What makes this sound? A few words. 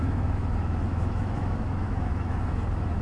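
motorcycle engine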